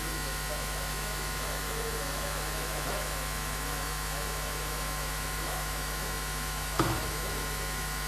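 Steady electrical mains hum with a buzzy edge, and one short knock about seven seconds in.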